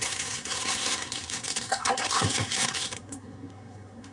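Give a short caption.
Brown paper bags rustling and crinkling as items are packed into them by hand.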